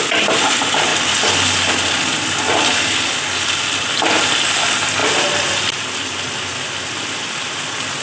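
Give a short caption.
Onions and tomatoes sizzling in hot oil in a nonstick pan while a spatula stirs and scrapes them.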